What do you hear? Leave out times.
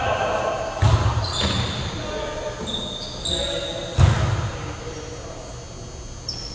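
Indoor volleyball rally.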